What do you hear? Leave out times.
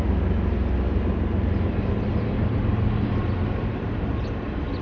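BNSF diesel freight locomotives passing at a distance: a steady low engine rumble.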